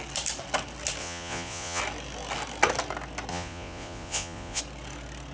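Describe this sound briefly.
Two Beyblade Burst tops, Brutal Lúinor and Geist Fafnir, spinning in a plastic stadium and striking each other and the walls: irregular sharp clacks.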